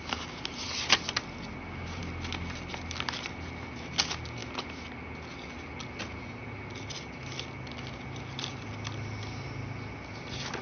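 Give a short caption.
Paper dollar bills rustling and crinkling as they are handled and one is drawn from a stack, with a few sharper crackles.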